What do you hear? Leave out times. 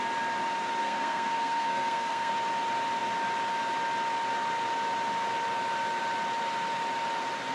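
Steady drone of idling heavy utility trucks and a crane truck, with a constant high-pitched whine and a fainter wavering tone above it.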